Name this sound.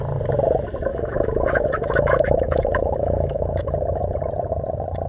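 underwater splash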